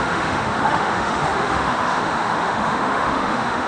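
Steady rushing noise of distant road traffic.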